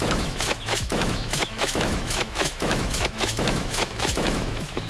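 A toy foam-dart blaster fires a rapid string of sharp, evenly spaced shots, about four a second.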